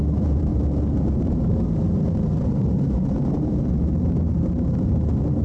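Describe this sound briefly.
Twin Suzuki outboard motors running hard under load, pulling on a tow line to free a grounded boat, their props churning the water.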